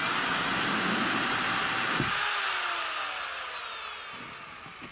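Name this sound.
power drill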